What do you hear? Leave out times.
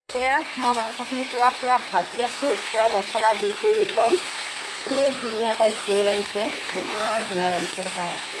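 Potato chunks sizzling in hot oil in an iron kadai.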